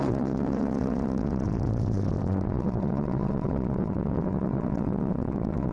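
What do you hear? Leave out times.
KTM 1290 Super Duke R's 1301 cc V-twin under way on track, mixed with wind noise.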